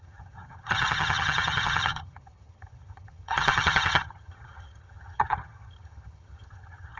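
Airsoft rifle firing two full-auto bursts of rapid clicking shots, the first about a second in and lasting just over a second, the second shorter, a couple of seconds later. A single sharp crack follows shortly after.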